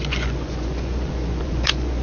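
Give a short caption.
Pokémon trading cards handled by fingers.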